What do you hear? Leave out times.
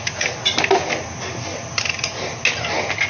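Peeled eggplants being set down and shifted on a ceramic plate: scattered light knocks and clicks, with a few sharper taps.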